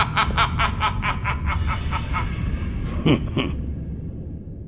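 A man's low gloating laughter: rapid, evenly spaced chuckles about five a second that gradually trail off and fade away, with one sharper breathy laugh about three seconds in.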